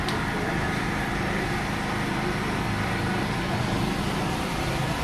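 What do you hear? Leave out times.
Steady street-side background noise of road traffic, with a low hum running under it.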